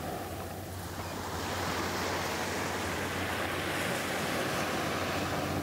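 Shallow surf washing up and back over sand at the water's edge: a steady rushing wash that swells a little about one and a half seconds in.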